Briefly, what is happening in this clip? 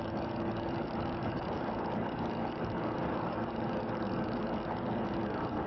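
Cab interior sound of a 1992 Chevrolet S10 pickup under way: its 2.8 V6 engine running with road noise, the engine note rising and falling in pitch several times.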